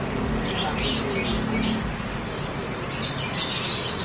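Many caged canaries and lovebirds calling together in scattered bursts of short, high calls, over a low background hum.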